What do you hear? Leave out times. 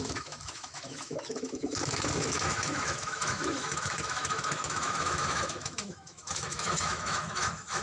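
Domestic pigeons cooing in a loft.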